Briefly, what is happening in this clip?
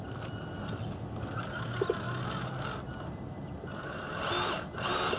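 Tamiya radio-controlled scale truck moving slowly backwards, its small electric drive humming and whirring.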